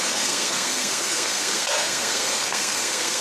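Steady background hiss, with one short sharp click about halfway through.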